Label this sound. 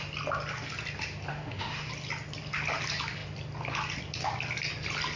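bath water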